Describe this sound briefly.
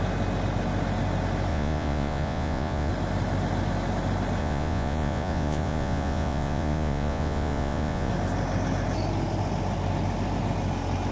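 Self-loading log truck's diesel engine idling steadily, a deep, even hum with no change in speed.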